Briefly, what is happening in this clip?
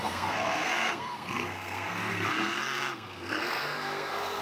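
Monster truck's supercharged V8 revving hard, its pitch swooping up and down in loud bursts as it drives over dirt jumps.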